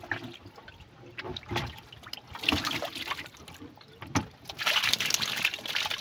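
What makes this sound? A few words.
water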